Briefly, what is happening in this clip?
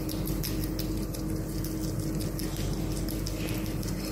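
Sugar glider chewing a mealworm: quick, irregular, faint crunchy clicks of its small teeth, over a steady low hum.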